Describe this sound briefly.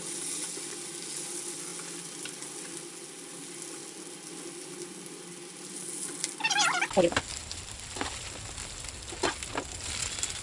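Masala-marinated chicken pieces sizzling as they fry in hot oil in a nonstick frying pan, with a slotted spoon knocking and stirring in the pan.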